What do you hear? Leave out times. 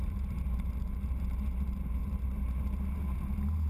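Motorcycle engine running under way, heard from on board the bike.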